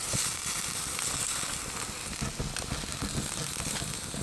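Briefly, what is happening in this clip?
Food sizzling in a frying pan: a steady hiss with scattered small pops and crackles.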